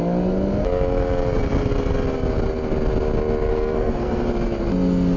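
Ducati motorcycle engine heard from the rider's seat, pulling with its note rising through the first second, then running at a fairly steady pitch with a few small steps up and down, over steady wind rush.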